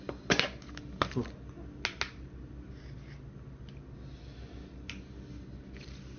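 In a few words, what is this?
spoon and bowl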